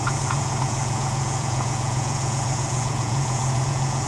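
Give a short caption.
Austin A90 Six's BMC C-Series straight-six engine idling steadily.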